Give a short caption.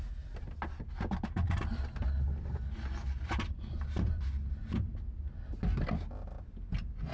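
A run of knocks and taps as the charge controller is handled and held against the wooden panel.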